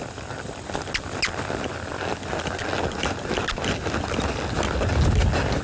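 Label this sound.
horse hooves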